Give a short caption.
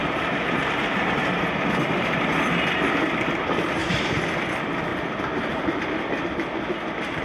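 Train stock rolling past: a class 465 electric multiple unit and a barrier vehicle hauled by a class 67 diesel, wheels clattering over the track.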